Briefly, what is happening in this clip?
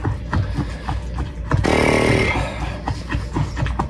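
Spoon stirring and scraping a thick paste in a bowl.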